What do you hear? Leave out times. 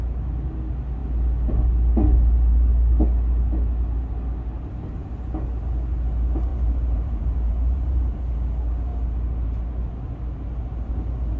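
Inside a Tokyu 5000 series electric train while it runs: a steady, loud low rumble from the running gear and track that swells and fades.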